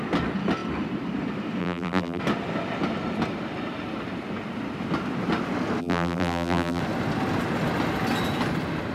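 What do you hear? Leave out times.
Class 40 diesel-electric locomotive D345 approaching and passing at close range.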